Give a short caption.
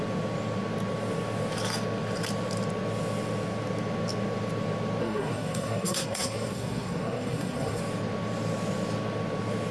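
Small metal clicks and clinks of a Browning Buck Mark pistol's extractor being worked in the slide with a precision screwdriver and tweezers while the spring-loaded plunger is pushed back and a Volquartsen extractor is fitted, over a steady hum.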